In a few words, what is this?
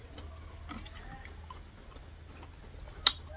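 spoon and bowl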